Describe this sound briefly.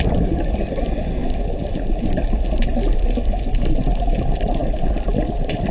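Muffled underwater sound of a scuba diver's regulator, heard through the camera's waterproof housing: a steady bubbling and gurgling of exhaled air.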